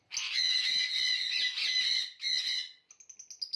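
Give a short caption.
Caged budgerigars and cockatiels chirping in short bursts with brief gaps between them.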